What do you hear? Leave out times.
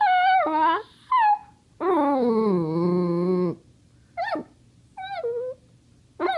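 A small dog 'talking': a string of whining, yowling calls of changing pitch, about seven in all.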